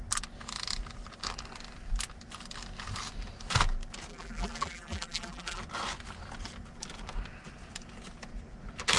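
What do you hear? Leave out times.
Plastic zip-top food bags crinkling and rustling as they are handled, filled and sealed, with scattered sharp clicks and snaps.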